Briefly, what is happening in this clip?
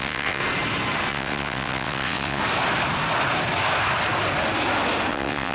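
Airbus A320 jet engines running steadily with a high whine as the airliner slows along the runway after landing.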